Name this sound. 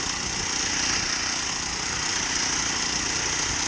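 outboard motor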